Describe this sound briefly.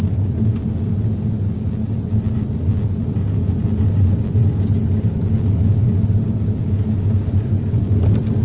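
Car driving along a road, heard from inside the cabin: a steady low rumble of engine and tyre noise.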